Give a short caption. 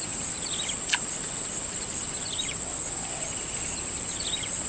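Steady high-pitched drone of insects in the swamp vegetation.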